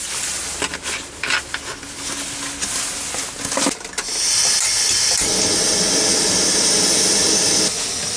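Water poured from a plastic bottle into a stainless steel cup on a portable gas stove, then a few sharp clicks as the stove's igniter is worked and the burner lights with a steady hiss, which drops a step as the flame is turned down near the end.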